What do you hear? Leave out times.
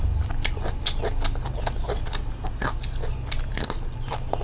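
A person chewing and biting a mouthful of rice and curry eaten by hand, with many small mouth clicks and smacks.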